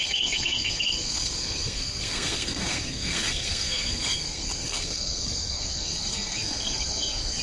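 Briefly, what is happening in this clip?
A steady, high chorus of insects, crickets among them.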